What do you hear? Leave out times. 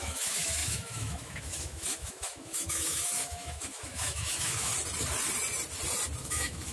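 Styrofoam sheets squeaking and scraping against each other and the wooden tank wall as they are pushed into place, with scattered light knocks.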